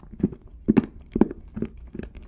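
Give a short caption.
Close-miked eating.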